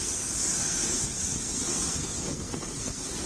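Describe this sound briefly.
Bombardier R62A 7-line subway train running along the elevated track through the station.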